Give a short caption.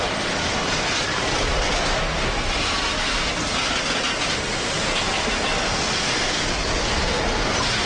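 Covered grain hopper cars of a freight train rolling past close by: a steady rumble of steel wheels on the rails with continual clickety-clack.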